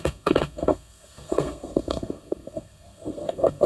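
Handling noise of a camera being pushed back and repositioned on its stand: a quick cluster of clicks and knocks, a lone click in the middle, and a louder thump near the end as it is set in place.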